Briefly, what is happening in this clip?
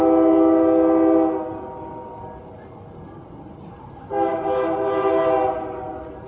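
Diesel freight locomotive horn sounding a chord of several notes.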